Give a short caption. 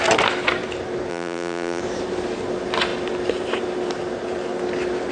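Small plastic LEGO pieces clicking and clattering as they are handled and pressed together by hand.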